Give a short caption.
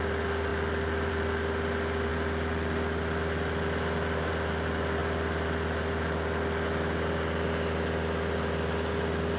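Robin Aiglon light aircraft's 180 hp four-cylinder piston engine and propeller running steadily at takeoff power, heard from inside the cockpit as a constant drone through the takeoff roll and climb-out.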